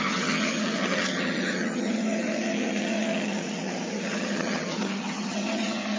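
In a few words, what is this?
power weeder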